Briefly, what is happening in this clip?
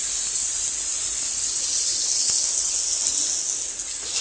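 Water spraying from an overhead rain shower head onto tiled walls.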